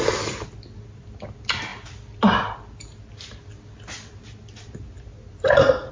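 Close-miked eating sounds: soft tofu stew slurped from a spoon and chewed, in several short bursts, the loudest about six seconds in.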